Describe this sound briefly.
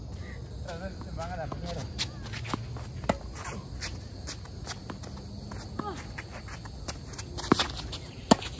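Tennis rally.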